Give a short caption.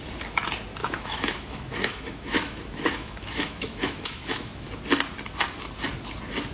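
Close-miked crunching and chewing of frozen passion-fruit ice dusted with matcha, sharp crunches following each other in quick, irregular succession.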